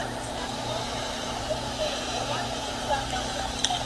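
Low, steady hum of an idling car engine, with faint indistinct voices.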